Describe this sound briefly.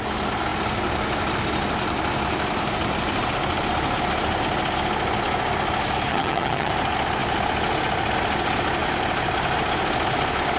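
Heavy-haul semi truck's diesel engine running.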